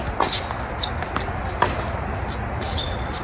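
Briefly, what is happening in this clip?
Tennis rally on a hard court.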